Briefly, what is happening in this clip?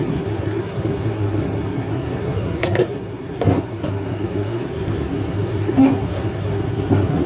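Wooden spatula stirring and scraping thick curry paste around a stainless steel wok, with four sharp knocks of the spatula against the pan.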